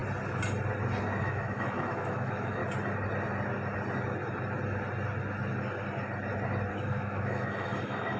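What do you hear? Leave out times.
Motorised pipe ring-rolling machine running steadily, its electric motor and rollers humming as a 1-inch stainless steel pipe is fed through and curled into a ring.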